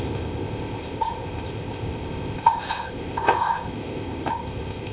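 Frying pan and wooden spatula knocking and scraping as roasted onions, lentils and rice are tipped into a steel mixer-grinder jar: a handful of light clinks, some with a short metallic ring, the loudest near the middle, over a steady background hum.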